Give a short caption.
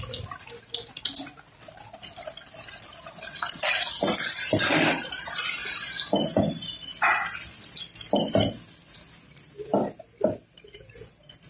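Chicken pieces frying in oil in a nonstick wok.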